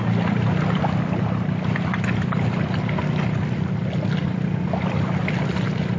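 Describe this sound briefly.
Steady low rumble of sea waves and wind at a rocky shore, with faint scattered clicks.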